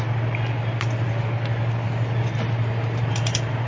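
Metal cooking tongs clicking a few times against hot charcoal and brick while potatoes are buried in the embers, over a steady low hum.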